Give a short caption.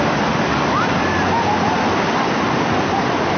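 Steady rushing of sea water and spray from boats moving fast over choppy waves, mixed with wind noise.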